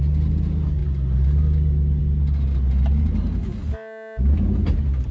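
Hemi V8 engine of a Jeep Wrangler running steadily at a low, even pitch. About four seconds in, the engine sound cuts out for a moment and a short horn-like tone sounds.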